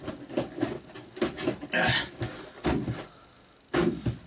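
Cardboard toy box being handled and closed: a string of light knocks and clicks of cardboard, a scraping rustle about two seconds in, and two sharper knocks near the end.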